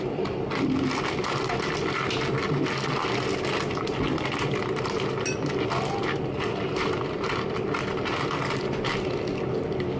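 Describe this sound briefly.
Zip-top plastic bag crinkling and rustling as hands press and smooth it around a marinated fish.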